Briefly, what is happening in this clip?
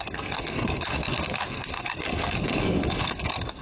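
Airsoft electric rifle firing several full-auto bursts of rapid shots.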